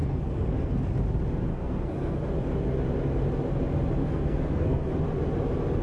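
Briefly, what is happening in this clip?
Car driving along an open road, heard from inside the cabin: a steady rumble of engine and tyre noise.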